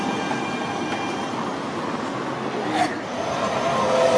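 Modern articulated low-floor tram, a Siemens Combino, running on street track: a steady rumble with a faint motor whine, growing louder near the end as a tram approaches. A brief sharp sweep about three seconds in.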